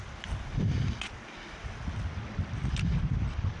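Wind buffeting the microphone in an uneven low rumble, with a few faint clicks.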